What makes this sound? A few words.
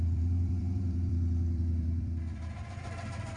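car engine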